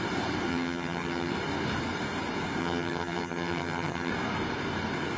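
Steady, even hiss and hum of a hushed snooker arena's room tone, with no ball strikes.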